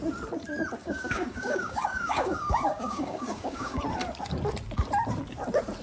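A litter of 18-day-old Dalmatian puppies squeaking and whimpering: many short, high, downward-falling cries overlapping one another without a break.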